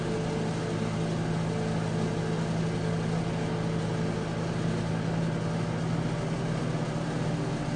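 A steady low machine hum, one unchanging drone with no rhythm or change in pitch.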